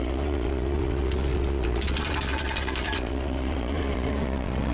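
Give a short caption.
Bobcat E20 mini excavator's diesel engine running steadily while it digs out roots and brush.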